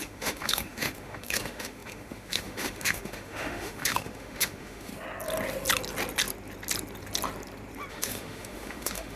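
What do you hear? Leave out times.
Close-miked chewing and lip-smacking of a person eating rice and fish curry by hand, a dense run of sharp, irregular wet mouth clicks, with fingers mixing rice on the plate.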